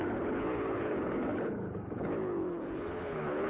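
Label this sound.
dirt bike engine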